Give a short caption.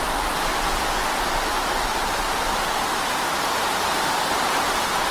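Heavy rain falling in a steady downpour: a dense, even hiss of drops that holds without a break.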